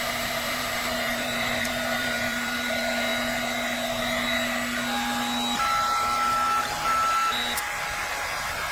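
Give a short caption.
Enclosed 3D printer running.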